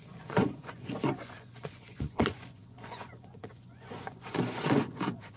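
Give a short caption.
Scattered knocks and thuds of camping gear and a cooler being shifted around in a pickup truck's bed.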